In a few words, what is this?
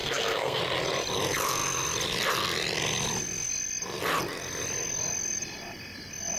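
wild animal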